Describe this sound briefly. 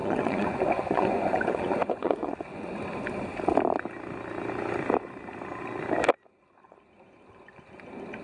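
Water noise picked up by a camera underwater: steady sloshing and gurgling, with a few faint clicks.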